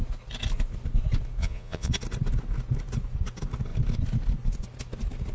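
Scattered light clicks and taps of small metal screws being handled and threaded by hand into a metal lathe base.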